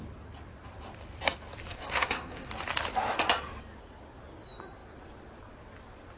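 Roasted chicken being torn apart by hand: crisp skin and meat crackling and tearing in a run of sharp crackles from about one and a half to three and a half seconds in. A single short bird chirp follows about four and a half seconds in, over faint outdoor background.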